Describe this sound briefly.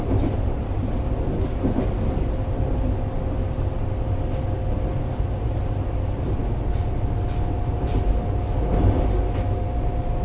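Fukuoka City Subway 1000N series train running along the line: a steady low rumble of wheels on rail with a faint steady whine.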